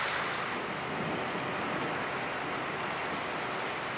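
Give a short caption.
Fire engine and truck engines running amid steady traffic noise.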